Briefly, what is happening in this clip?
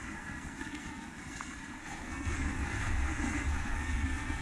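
Fast, swollen river water rushing and splashing around a whitewater kayak, with low rumbling buffeting on the microphone that comes and goes.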